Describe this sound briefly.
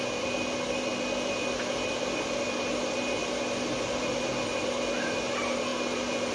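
Countertop blender motor running continuously, puréeing a thick red chili paste for kimchi.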